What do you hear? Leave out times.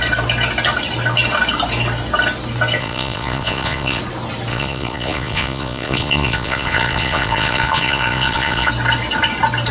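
Whey dripping and trickling out of a hand-squeezed cheesecloth bag of chèvre curd into a stainless steel colander and pot, in many small irregular drips and splashes.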